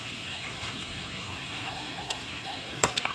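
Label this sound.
spoon on bowl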